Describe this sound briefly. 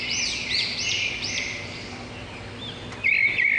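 Birds singing, a steady chorus of chirps and trills.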